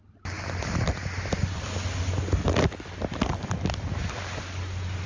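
Honda four-stroke outboard motor running as a small tender moves across the water: a steady low hum under rushing wind on the microphone, with irregular knocks and buffets. It comes in suddenly about half a second in.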